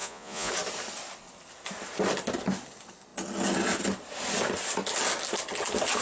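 Cardboard being torn and clear packing tape ripped off a long box: irregular crackling rips and tears, a quieter lull around a second in, a sharp tear at about two seconds, then dense tearing through the second half.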